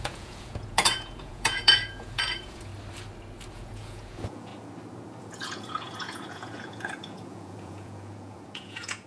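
A few light glass clinks, then liquid poured into a stemmed wine glass for a second or two about five and a half seconds in, followed by a couple more faint clinks near the end.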